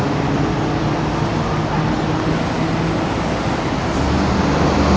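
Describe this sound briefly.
Road traffic: the steady running of bus and car engines.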